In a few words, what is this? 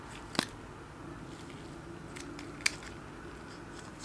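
lipstick tube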